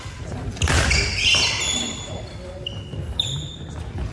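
Court shoes squeaking on a wooden sports-hall floor in short, high squeaks, after a single sharp smack about a second in.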